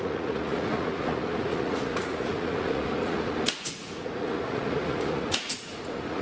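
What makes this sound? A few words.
nail gun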